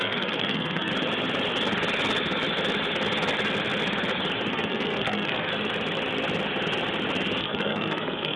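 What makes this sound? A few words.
helicopter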